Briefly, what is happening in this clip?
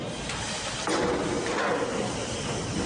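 Four hammer blows on wooden construction formwork, sharp knocks at irregular spacing, each with a short ring.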